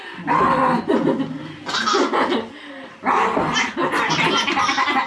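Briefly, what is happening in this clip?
A baby laughing in repeated bursts of giggles.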